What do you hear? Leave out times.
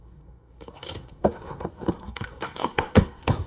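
A shipped package being opened by hand: packaging tearing and crinkling in irregular sharp snaps.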